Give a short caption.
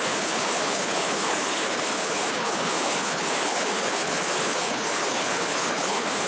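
Steady, even rainfall.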